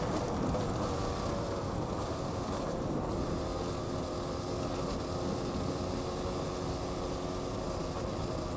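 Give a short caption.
Dual-sport motorcycle engine running under way over gravel, with rough tyre and wind noise.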